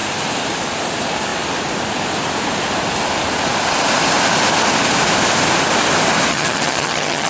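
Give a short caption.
Caribbean Sea surf breaking against the shore: a continuous rush of waves and foaming white water.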